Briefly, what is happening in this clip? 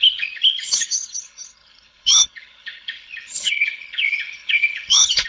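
A songbird singing a long, varied run of warbled phrases.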